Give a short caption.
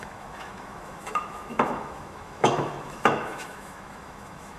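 About six sharp wooden knocks and clacks as a square-section softwood workpiece and hand tools are handled and set down on a wooden workbench.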